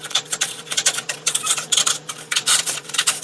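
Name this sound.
drill-driver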